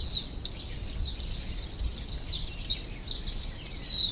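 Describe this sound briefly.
Small songbirds twittering: many short, high chirps and whistled notes throughout.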